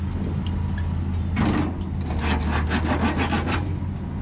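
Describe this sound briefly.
Case CX210B hydraulic excavator's diesel engine running steadily while the machine works its boom, arm and bucket, with bursts of rapid metallic clicking and clanking from the moving machine.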